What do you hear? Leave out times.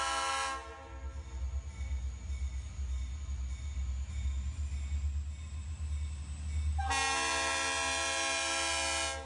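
Diesel freight locomotive's multi-tone air horn sounding the grade-crossing signal, long, long, short, long, over the steady deep rumble of the diesel engines; the last long blast is the loudest as the locomotives pass. After it, the freight cars roll by with their wheels clicking over the rail joints.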